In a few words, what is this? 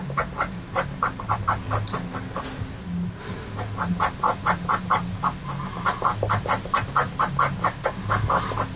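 pencil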